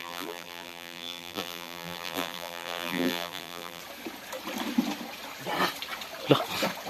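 Shallow stream water splashing and trickling as people wade and lift a fine-mesh net out of it, with scattered short sloshes.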